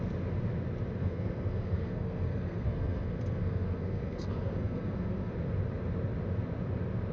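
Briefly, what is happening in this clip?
Steady low road and engine noise inside a car's cabin, cruising on a highway at about 120 km/h.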